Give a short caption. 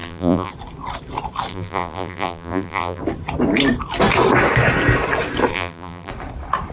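A person biting and chewing a bacon cheeseburger and french fries.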